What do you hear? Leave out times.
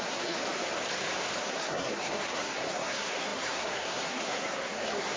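Pool water sloshing and splashing as a polar bear swims with a large floating buoy.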